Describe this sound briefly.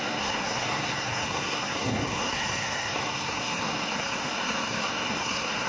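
Pressure washer running steadily, its wand spraying water against a lawn mower's engine and deck: a steady hiss of spray with high, even tones from the machine.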